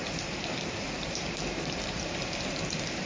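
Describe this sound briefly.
Breaded chicken nuggets pan-frying in shallow oil: a steady sizzle with scattered small pops and crackles.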